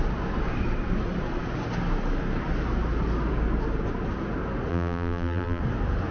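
Steady city street noise: a low, uneven rumble of traffic.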